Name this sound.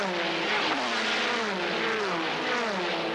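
race car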